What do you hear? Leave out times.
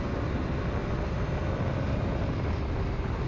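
Wind rushing over the microphone on a moving scooter, over the PGO Tigra 150's single-cylinder engine, whose pitch rises and falls with the throttle.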